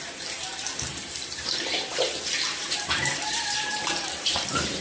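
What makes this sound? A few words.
water tap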